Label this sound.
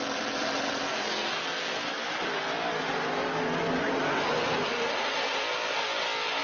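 car engine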